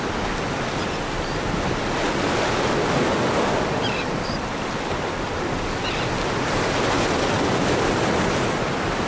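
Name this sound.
ocean waves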